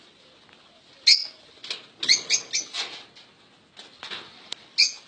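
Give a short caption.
Small caged finches giving short, sharp chirping calls at irregular intervals, with a few wing flutters mixed in.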